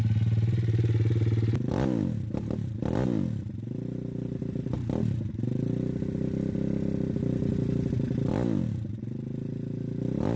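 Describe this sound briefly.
Welsh Pit Bike 170 Detroit's 170cc four-stroke engine running and warming up from a cold start, with quick throttle blips.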